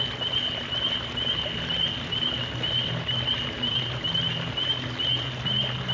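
Evening pond chorus of frogs and night insects: a steady, high, pulsing trill over lower croaking calls, with a faint wash of trickling water.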